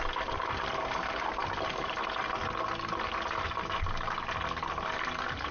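Hot oil bubbling and crackling in a deep-fry pot around beer-battered cod pieces, golden brown and done. A single sharp click about three and a half seconds in.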